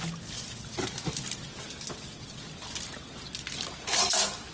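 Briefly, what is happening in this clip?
Hand scooping of wet sand and mortar: short scrapes and knocks as a small pan digs into the pile.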